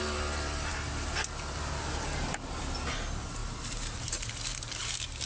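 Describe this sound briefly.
An engine running close by.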